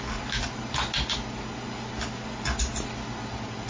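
Computer keyboard and mouse clicks, about ten scattered sharp taps, some in quick runs, over a faint steady hum.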